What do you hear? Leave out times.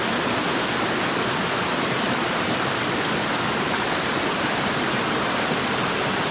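Steady rushing of a stream, an even wash of water noise.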